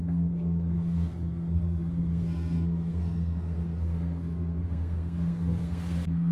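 A steady low mechanical hum under a wash of wind-like noise that swells a few times and drops away near the end.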